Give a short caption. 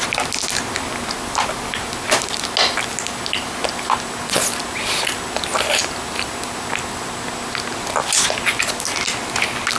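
A baby gnawing and mouthing a flower-shaped teething ring: irregular wet clicks, smacks and crackles of gums and saliva on the toy, coming in scattered clusters with short gaps. The steady gnawing is what a possibly teething baby does.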